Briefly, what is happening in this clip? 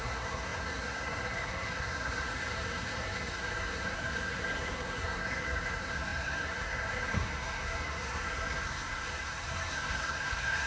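Electric hydraulic pump motor of a Haulotte electric boom lift whining steadily as it drives the boom.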